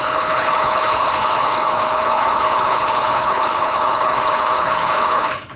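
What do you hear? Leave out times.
Hy-Gain CD-45II antenna rotator's motor and gear drive running, turning the antenna beam, with a steady whine of several pitches over gear noise.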